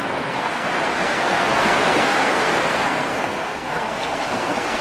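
Mediterranean surf breaking on the beach: a wave swells to a peak about two seconds in and washes back, and the next one builds near the end.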